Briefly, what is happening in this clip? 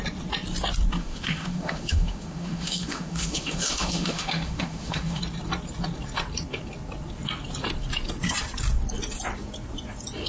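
Chewing of soft, moist steamed dumplings, with wet mouth sounds and irregular small clicks.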